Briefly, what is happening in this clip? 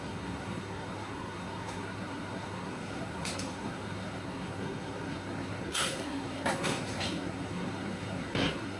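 Lentil pakoras deep-frying in hot oil in a kadai: a steady sizzle over a low hum.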